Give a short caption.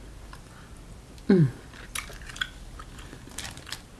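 Boiled crawfish being peeled by hand and eaten: scattered small clicks and crunches of the shells breaking, with chewing.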